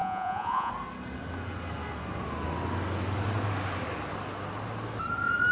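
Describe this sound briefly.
Several police car sirens wailing at once, their slow rising and falling tones overlapping.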